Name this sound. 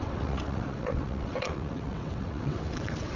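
hand handling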